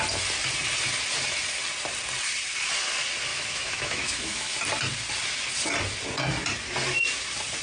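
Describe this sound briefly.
Sauce-coated chicken wings sizzling in a frying pan while a spatula stirs them, with irregular knocks and scrapes of the spatula against the pan. The sizzle slowly fades.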